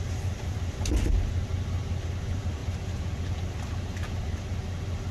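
Steady low rumble of an idling vehicle engine, with a single loud thump about a second in.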